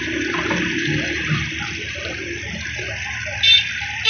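Tomatoes, green chillies and spices sizzling in oil on a large flat tawa griddle: a steady frying hiss. Near the end come two short metallic clinks about half a second apart.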